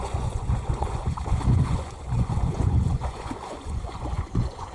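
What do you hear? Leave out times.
Water lapping and sloshing close to the microphone.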